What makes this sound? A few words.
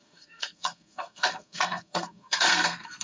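cooking utensils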